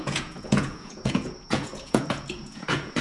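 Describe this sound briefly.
Irregular knocks, scrapes and small water splashes of a kayak and its gear being worked through a corrugated metal culvert.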